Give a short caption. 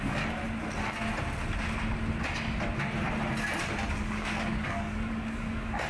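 A backhoe loader's engine runs steadily as its bucket breaks apart a building's concrete and wooden walls. Repeated cracking, splintering and crashing of falling debris run all through it.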